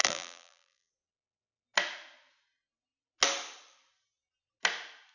Sound effects > Objects / House appliances
Light Switch Flicking On and Off
A fairly clunky industrial light switch being flicked on and off. Perhaps someone has just woken up, or has just entered a dusty storage room, or maybe someone flicks the lights on and off to annoy a sibling. It's completely up to you! Enjoy! Recorded on Zoom H6 and Rode Audio Technica Shotgun Mic.
click, electrical, flip, industrial, light, lights, lightswitch, switch, switching